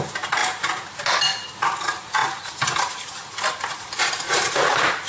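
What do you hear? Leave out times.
Irregular metallic clinks, taps and knocks of the parts of an old metal toy bulldozer being handled and worked on, in clusters with short pauses.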